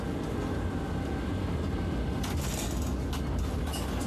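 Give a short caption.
Ship-to-shore container crane machinery heard from the operator's cab: a steady low rumble with scattered clicks and knocks as the trolley runs out over the ship and the spreader lowers down into the hold's cell guides.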